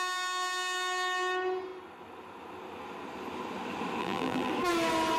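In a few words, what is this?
train horn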